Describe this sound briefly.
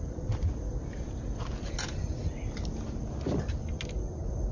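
Outdoor background noise: a low steady rumble with a few light clicks and taps scattered through it.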